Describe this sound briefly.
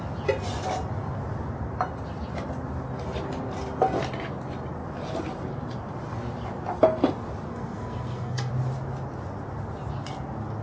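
Metal camp cookware being handled on a wooden table: light clicks and clinks of a titanium pot, its lid and a camp stove being set out.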